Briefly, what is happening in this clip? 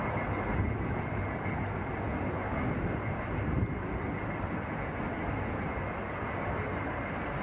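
Sukhoi Su-35 fighter jet's engines running loud and steady: a continuous rushing noise with a thin, high steady whine through it.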